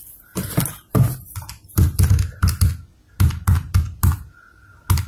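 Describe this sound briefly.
Keys of a Casio fx-100MS scientific calculator being pressed to enter a calculation.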